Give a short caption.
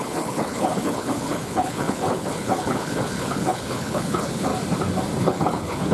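A saddle-tank steam locomotive approaches hauling a passenger train, with steam hissing over its working beat.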